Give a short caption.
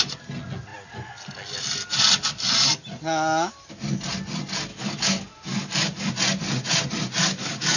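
Handsaw cutting a thin wooden batten with quick back-and-forth strokes.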